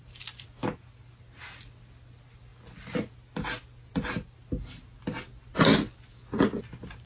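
Pliers and small craft items handled on a wooden tabletop: a string of about a dozen short knocks, scrapes and rustles, the loudest a knock about five and a half seconds in.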